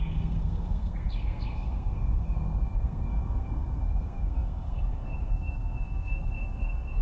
Schloßpark Buch, Berlin, Deutschland - park ambience /w Nightingale and distant traffic noise
Schloßpark Berlin Buch ambience, nightingale, young tawny owls and another nightingale in the background, as well as traffic noise from cars, suburb and freight trains.
(Sony PCM D50, DPA4060)